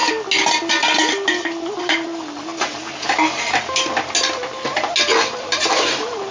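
A metal spoon stirring and scraping in a metal cooking pot, with irregular clanks over food sizzling as it fries.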